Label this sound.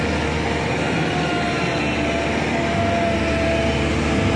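road roller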